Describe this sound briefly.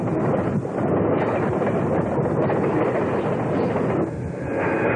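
Diesel freight locomotives (an MLW RS-18, a GP9 and an MLW M636) running past with a heavy train, a dense rumble with wind buffeting the microphone.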